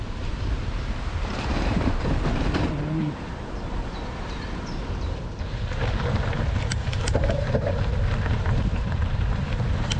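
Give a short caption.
Wind buffeting the microphone of a camera carried along on a moving bicycle: a steady low rumble, with a few sharp clicks and knocks.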